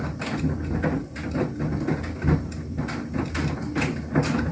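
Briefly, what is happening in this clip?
Beko WTK104121W front-loading washing machine tumbling a wet load in its wash phase: a steady low motor hum with irregular light taps and clicks as the laundry turns in the drum. The load has soaked up nearly all the water, so the drum is running with very little free water.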